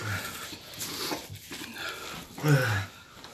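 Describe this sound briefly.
A man breathing hard and hissing through his mouth in several short breathy bursts with low grunts, reacting to the burn of a superhot chip and hot sauce.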